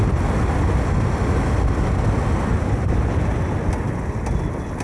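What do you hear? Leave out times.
Wind buffeting the microphone over the road and engine noise of a moving motorcycle.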